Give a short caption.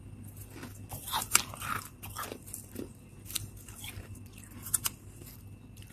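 Powdery freezer frost crunched and chewed in the mouth.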